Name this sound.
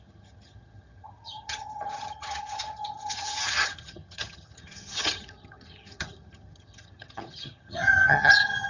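chicken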